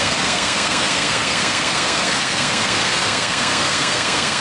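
Small waterfall cascading over rock ledges: a loud, steady rush of water.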